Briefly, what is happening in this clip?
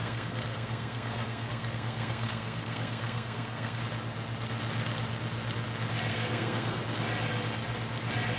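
Submerged arc welding tractor at work on a long seam.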